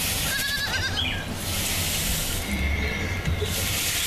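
Hand broom sweeping a floor, a faint scratchy hiss in short strokes. About half a second in there is a brief high, wavering animal call.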